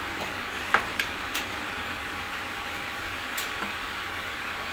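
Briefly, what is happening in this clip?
Paintbrush working a wet white coating onto a fibreglass cooler body, the bristles scraping and swishing.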